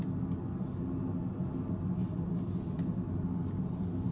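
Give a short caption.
Steady low hum of indoor room tone, with a few faint ticks now and then.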